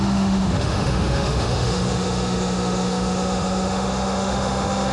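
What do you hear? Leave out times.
Aprilia RSV4's V4 engine through a Termignoni exhaust, heard from on board, pulling hard through the gears: the revs climb.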